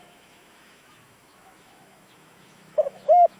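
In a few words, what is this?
dove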